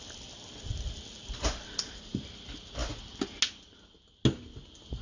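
Light, scattered clicks and taps from a pepper container being shaken over a frying egg. The sound cuts out completely for a moment a little after four seconds in.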